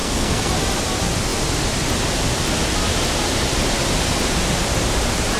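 A large waterfall of about 100 metres' free fall, rushing steadily as an even, unbroken noise.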